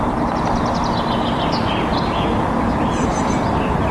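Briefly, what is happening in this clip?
Outdoor ambience.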